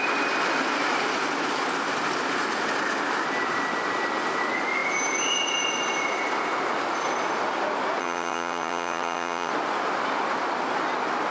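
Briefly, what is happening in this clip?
Live-steam five-inch-gauge model locomotives with riders rolling along a steel track: a steady rolling noise of small wheels on rails, carrying in a large hall.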